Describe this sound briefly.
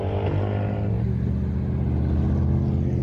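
Cars driving past one after another, a C8 Corvette convertible first and a 1961 Chevrolet Impala later. Each engine and exhaust note swells and fades as the car goes by over a steady low rumble.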